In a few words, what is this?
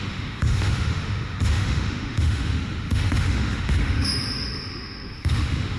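footsteps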